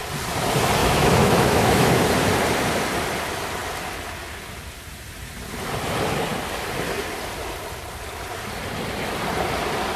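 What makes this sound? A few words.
sea waves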